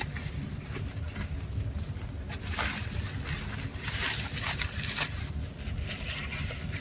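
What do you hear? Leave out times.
Paper towel crumpling and rustling in several short bursts as it is wiped around the hot metal insert of a melting pot, over a faint low hum.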